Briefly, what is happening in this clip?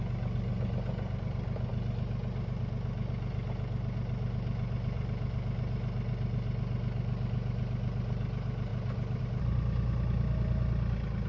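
RK 37 compact tractor's engine running steadily as its front loader moves implements.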